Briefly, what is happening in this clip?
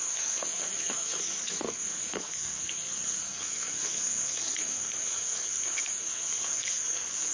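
A steady, high-pitched chorus of insects, with scattered soft clicks and smacks of someone chewing food.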